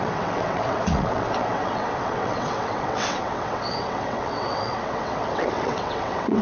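A man taking a long drink of hazy IPA from a glass over steady room noise, a low hum stopping about half a second in with a soft thump just after. A short knock comes near the end, as the glass is lowered.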